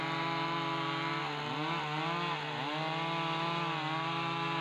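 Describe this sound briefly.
Stihl two-stroke chainsaw running at high revs under load, rip-cutting a log lengthwise into planks. Its pitch dips and recovers again and again as the chain bogs in the cut.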